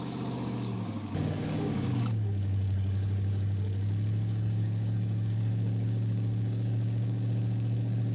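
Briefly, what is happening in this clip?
Rock buggy engine running under throttle while the buggy climbs a rock ledge.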